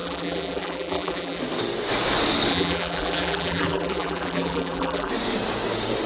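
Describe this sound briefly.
Faller AMS slot cars running on the layout: a steady whirring and rattling of their small electric motors on the plastic track, changing slightly a few times.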